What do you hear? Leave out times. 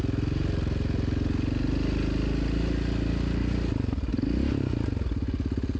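Yamaha Raptor 700R ATV's single-cylinder four-stroke engine running hard along a trail under constantly changing throttle. Its pitch rises and falls, and the rider backs off briefly a few times.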